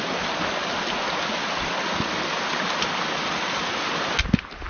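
Steady rush of a mountain stream. It cuts off suddenly about four and a half seconds in, and a few sharp knocks follow.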